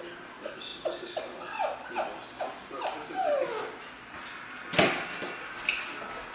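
F1B mini goldendoodle puppy whimpering: a string of about eight short whines, each dropping in pitch, over roughly three seconds. A sharp knock follows about five seconds in, and another near the end.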